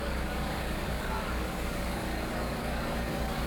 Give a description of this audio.
Walking through the site in protest, People and students occupied the Legislature, Binaural recordings